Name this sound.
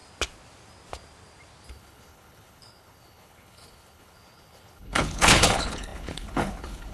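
door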